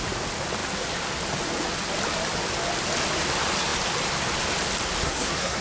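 Small sea waves washing up onto a pebble beach: a steady hiss of surf over the stones.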